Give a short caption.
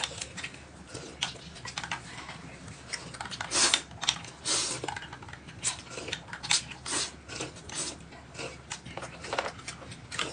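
Eating at a table: irregular clicks and clinks of utensils against dishes, with chewing.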